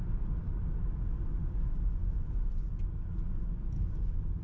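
A car driving along the road: a steady low rumble of engine and tyre noise.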